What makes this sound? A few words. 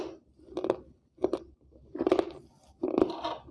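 chewing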